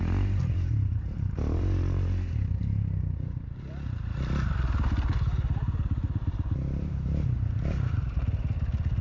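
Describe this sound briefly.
Dirt bike engine running and revving as it is ridden, its pitch rising and falling with the throttle.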